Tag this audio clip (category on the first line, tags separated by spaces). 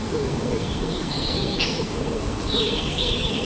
Soundscapes > Nature
modified-soundscape natural-soundscape raspberry-pi phenological-recording nature soundscape data-to-sound sound-installation